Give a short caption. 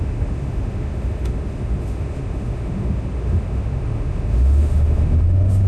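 Car engine and tyre noise heard from inside the cabin.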